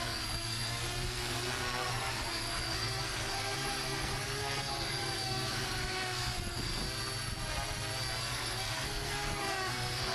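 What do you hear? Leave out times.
Multirotor drone's electric motors and propellers whirring steadily, heard from the drone itself. Several pitches waver slightly up and down as the motors adjust, over a low rumble.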